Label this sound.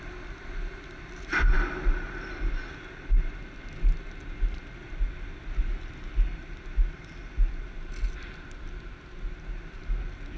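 footsteps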